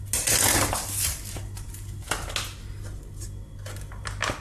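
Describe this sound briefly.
Stainless-steel electric kettle heating water.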